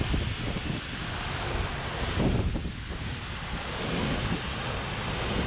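Steady roar of Havasu Falls' falling water, with wind and mist buffeting the microphone and a stronger gust about two and a half seconds in.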